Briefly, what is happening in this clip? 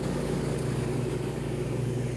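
Riding lawn mower engine running steadily while mowing.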